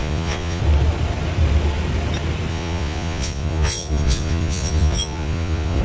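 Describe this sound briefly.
Low steady background rumble.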